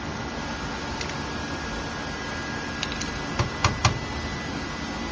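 Small sharp metallic clicks and taps from a screwdriver and screw being worked out of an extended battery module's steel top cover: a single click about a second in, then a quick cluster between three and four seconds in. Under them runs a steady electrical hum with a faint high whine.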